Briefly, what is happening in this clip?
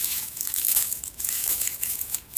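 Dry straw crackling and rustling in the fingers as stalks are bent, pulled apart and split lengthwise, in many small irregular snaps.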